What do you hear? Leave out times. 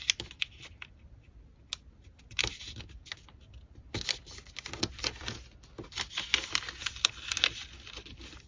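A sheet of origami paper being folded by hand.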